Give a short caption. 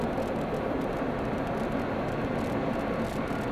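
Steady road and engine noise of a moving car, heard from inside the cabin.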